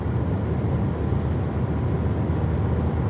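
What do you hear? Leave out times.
Steady low road-and-engine rumble heard from inside a moving car's cabin.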